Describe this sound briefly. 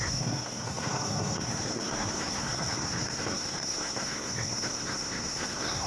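Soft, rhythmic rasping of dragon fruit flesh rubbed back and forth on a plastic hand grater. A steady, high-pitched insect drone runs underneath.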